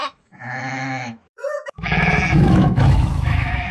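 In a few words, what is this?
animal calls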